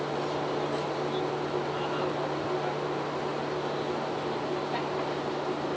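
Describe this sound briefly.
Steady hum and hiss of a television control room's equipment cooling fans and ventilation, with a constant low drone and no distinct events.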